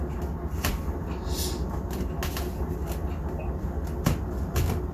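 Hands dredging a piece of fish in a flour-and-cornmeal coating in a glass bowl: dry rustling and patting, with a few light taps against the glass, over a steady low hum.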